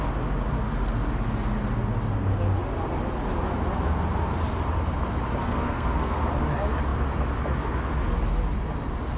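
Steady street ambience: a continuous low rumble of road traffic with indistinct voices mixed in.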